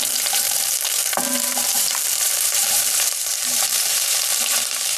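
Chopped onion and bell peppers sizzling as they drop into hot oil in a pot, with a couple of light knocks of a wooden spoon scraping them out of the bowl.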